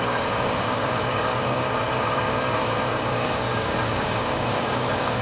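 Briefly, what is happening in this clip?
1967 Ski-Doo Olympique's 250 cc single-cylinder two-stroke engine running steadily as the snowmobile travels along the trail.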